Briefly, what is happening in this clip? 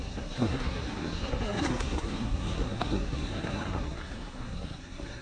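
Ride noise from a Yeti mountain bike descending rocky singletrack: wind rushing over the microphone and tyres running over dirt and rock, with frequent clattering knocks from the bike over rocks.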